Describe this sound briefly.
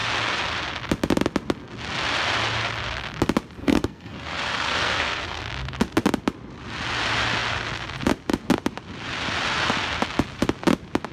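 Fireworks going off in a steady barrage.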